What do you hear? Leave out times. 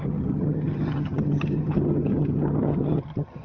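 Wind rumbling and buffeting on a handheld camera's microphone, with irregular crunching thuds of footsteps in snow as the camera is carried.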